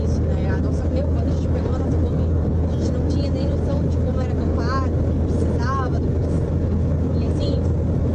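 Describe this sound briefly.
Steady low rumble of a van's engine and tyres on the road, heard from inside the moving cabin, with voices talking over it.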